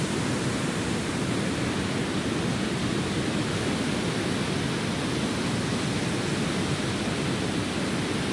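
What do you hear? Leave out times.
Steady white-noise hiss, even across the range and unchanging in level, with no swells or breaks.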